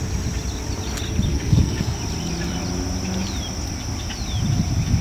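Wind gusting over the phone's microphone with a low rumble that swells and fades, over a steady high-pitched whine and a few faint, quick falling bird chirps.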